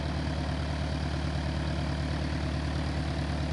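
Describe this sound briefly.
Piper PA-28 Warrior's four-cylinder Lycoming piston engine idling steadily on the ramp after start-up.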